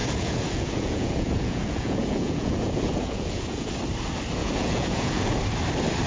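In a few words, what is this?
ocean waves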